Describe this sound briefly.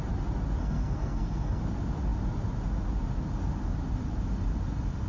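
Cabin noise of a 2005 Kia Carnival minivan on the move: a steady low rumble of road, tyres and V6 engine, with no underbody rattles.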